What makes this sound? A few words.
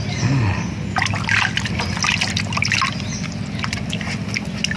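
water splashing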